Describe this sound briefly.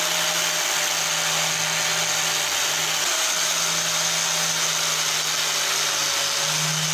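Bench grinder running steadily while steel is ground against its pink abrasive wheel.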